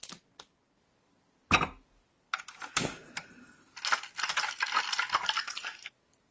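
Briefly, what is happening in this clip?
Close-miked kitchen preparation sounds in separate edited takes.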